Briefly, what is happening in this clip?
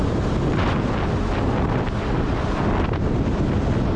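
Steady, heavy wind rush on a GoPro's microphone while riding a Honda CB400SF motorcycle at speed, with the bike's running noise buried underneath.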